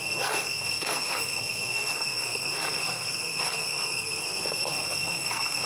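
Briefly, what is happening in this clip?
Forest insect chorus: a steady high-pitched drone of several held tones, with a few scattered faint clicks and taps.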